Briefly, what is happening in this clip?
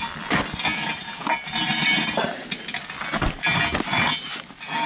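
Scattered metallic clinks and knocks of steel parts and tools being handled while a hydraulic thumb kit is fitted to a mini excavator's arm.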